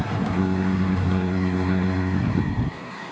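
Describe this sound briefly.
Kubota DC70 Plus crawler rice combine harvester running while harvesting, its diesel engine and threshing gear making a loud, steady hum.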